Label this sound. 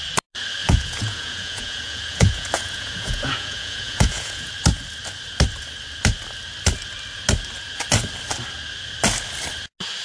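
strikes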